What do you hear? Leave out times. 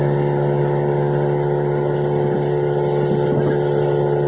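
Outboard motor of an inflatable boat running at high speed under way, a steady, unchanging hum, with wind noise on the microphone.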